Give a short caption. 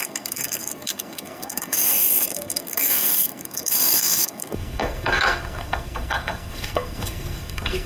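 Screwdriver working screws out of an air compressor's plastic shroud: scattered small clicks and taps of metal on screw and plastic.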